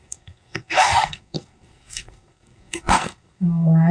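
Light handling of an acrylic quilting ruler and cut cotton fabric on a cutting mat: a short soft swish about a second in, a few faint ticks, and one sharp click about three seconds in.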